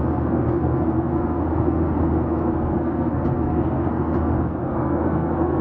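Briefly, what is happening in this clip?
Cabin noise of a Boeing 737-900ER in flight: the steady rush of its CFM56-7B jet engines and airflow, with a steady low hum underneath.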